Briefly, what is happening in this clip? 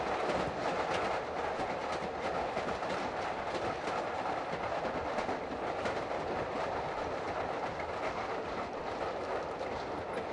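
Interior of Pacific Electric "Hollywood" interurban car 1801 running along the line: a steady rumble of wheels and motors with a quick clicking over rail joints.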